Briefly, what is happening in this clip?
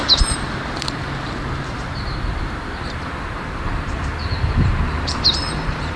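Two Keikyu electric trains pass one after the other.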